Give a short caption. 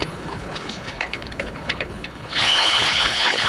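Cordless drill unscrewing a Ground Dog screw-in ground anchor peg out of the soil in reverse. A few light clicks and knocks come first.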